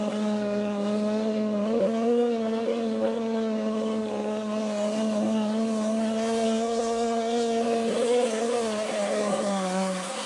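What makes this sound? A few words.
diesel engine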